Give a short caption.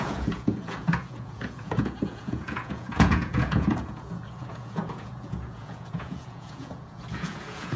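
Goat kids bleating and jostling.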